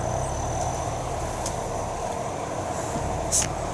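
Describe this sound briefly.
2001 Subaru Legacy GT driving over a rough off-road trail, heard from inside the cabin: steady engine and tyre rumble.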